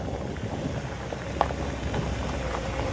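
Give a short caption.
Jeep Wrangler with a trailer creeping along a rocky dirt trail.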